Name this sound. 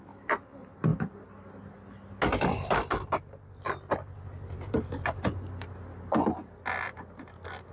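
beehive frames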